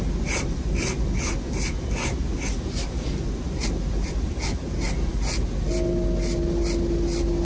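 Pencil scratching on textured watercolour paper in quick, even strokes, about four a second, as a butterfly outline is sketched. A faint steady hum comes in about five and a half seconds in.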